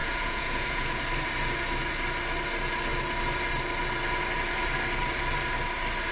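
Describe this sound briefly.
Wood lathe running steadily with a pen blank spinning between centres, a cloth pressed against the blank to work in polishing paste. A steady hum with a high, even whine over it.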